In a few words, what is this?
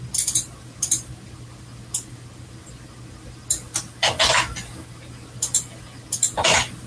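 computer keyboard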